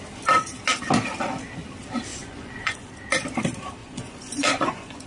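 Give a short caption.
Metal spoon knocking and scraping against a metal cooking pot while stirring chicken pieces and potatoes into a thick masala: a string of sharp, irregular clinks with soft scraping between them.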